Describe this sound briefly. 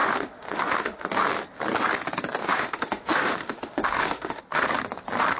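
Footsteps crunching in snow.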